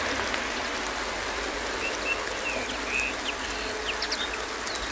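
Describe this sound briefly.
Light steady rain falling on garden foliage, a faint even hiss with scattered drop ticks, slowly growing fainter.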